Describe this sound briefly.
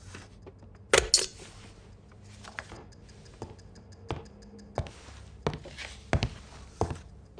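Sharp clicks and knocks of office objects being handled, about a dozen at uneven intervals, over a low steady room hum.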